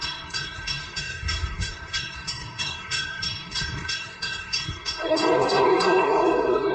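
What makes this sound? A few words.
crossing bell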